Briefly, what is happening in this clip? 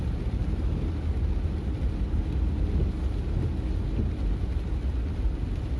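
Car driving on a wet road in rain, heard from inside the cabin: a steady low rumble of engine and tyres, its pitch shifting a little now and then, over a fainter hiss of rain.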